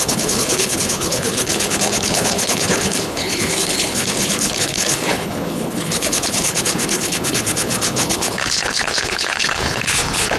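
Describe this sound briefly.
Aerosol spray paint can hissing as paint is sprayed on.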